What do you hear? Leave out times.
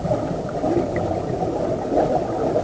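Muffled underwater noise heard on a diver's camera.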